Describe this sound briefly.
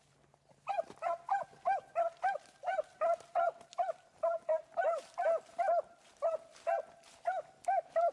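Rabbit-hunting beagles giving voice on a rabbit's track.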